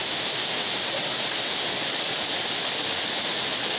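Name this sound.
waterfall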